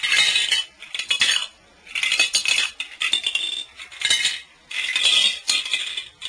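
Plastic Lego bricks being pulled apart and clattering onto a tile floor, clicking and rattling in about six bursts.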